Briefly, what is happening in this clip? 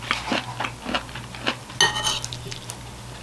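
Eating with a metal spoon from a ceramic plate: scattered clinks and scrapes of the spoon against the plate, two of them sharp and loud, between soft chewing. A low steady hum runs underneath.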